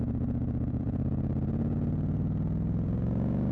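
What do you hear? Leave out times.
Triumph Scrambler 1200 XC's 1200 cc parallel-twin engine pulling through the gears: the revs climb, drop briefly at each upshift and climb again.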